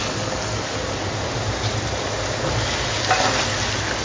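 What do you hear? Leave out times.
Onions and chillies sizzling in hot oil in a nonstick pan as onion paste is scraped in from a bowl and stirred with a metal spoon.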